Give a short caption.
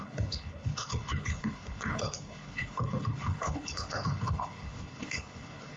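Typing on a computer keyboard.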